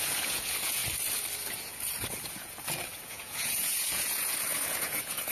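Corn leaves rustling and footsteps as someone pushes through a cornfield carrying a pumpkin, with a few scattered knocks. About two-thirds of the way in, a pumpkin knocks against a wooden crate as it is set down, and the rustling turns louder and denser while the pumpkins are handled.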